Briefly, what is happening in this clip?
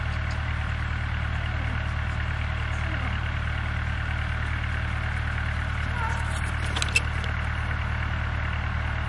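Steady low mechanical hum throughout.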